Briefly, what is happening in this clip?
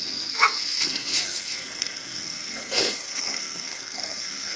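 Wooden toy train pieces and track clicking and knocking as they are handled on a train table, with a couple of brief sounds from a toddler's voice, over a steady hiss.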